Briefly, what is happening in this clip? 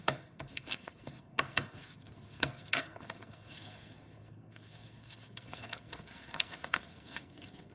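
A sheet of paper being folded by hand: irregular crinkling and rustling, with short sharp scrapes as fingers press down and run along the creases.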